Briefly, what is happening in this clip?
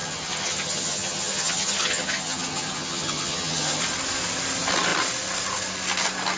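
Shark upright vacuum cleaner running on carpet.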